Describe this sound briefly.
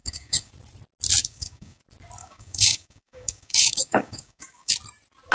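Small kitchen knife cutting through a bunch of fresh coriander held in the fingers.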